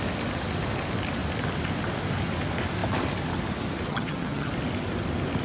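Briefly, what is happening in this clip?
City street noise: a steady rumble of traffic and wind buffeting the microphone, with faint scattered clicks through it.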